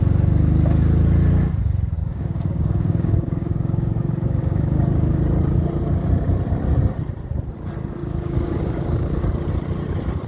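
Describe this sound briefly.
Motorcycle engine running as it carries riders along a dirt road.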